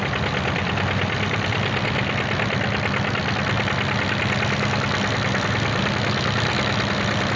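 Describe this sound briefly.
John Deere 1010 tractor's four-cylinder engine running steadily under load while pulling a plow, with a fast, even beat of firing pulses.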